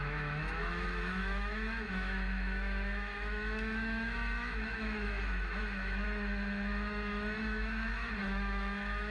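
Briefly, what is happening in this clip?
Methane-fuelled Peugeot 208 rally car's engine, heard from inside the cockpit, pulling hard on a stage. The revs climb and fall back again and again as the driver shifts gears and lifts for corners.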